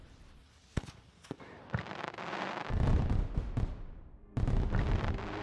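Fireworks going off: a few sharp bangs about half a second in, then a louder, longer rumbling burst, and another sudden loud burst a little before the end.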